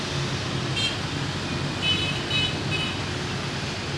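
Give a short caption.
EMD diesel-electric locomotive running light, its engine rumble slowly growing louder as it approaches, mixed with steady road-traffic noise.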